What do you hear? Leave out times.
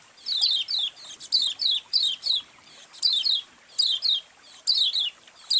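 A colony of yellow white-eyes (kecial kuning) chirping: dense, overlapping runs of short, high, down-slurred chirps with brief gaps. It is a training (masteran) recording meant to get caged white-eyes to start singing.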